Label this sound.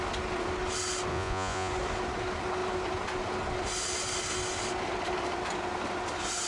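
truck engine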